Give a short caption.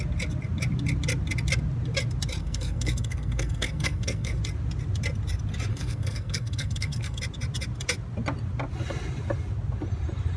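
Rapid, irregular scraping clicks from hand-cleaning old gunk and deposits off an engine's thermostat housing mounting surface, over a low steady hum.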